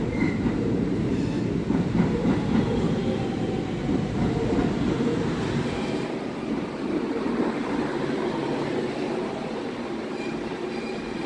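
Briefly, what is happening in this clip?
New York City Subway R160 train with Siemens propulsion arriving at an underground station: a loud, steady rumble with clicking as the cars run past.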